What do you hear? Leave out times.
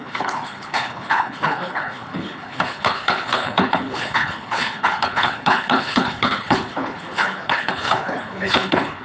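Wooden mallet striking a carving chisel into solid akash moni (acacia) wood.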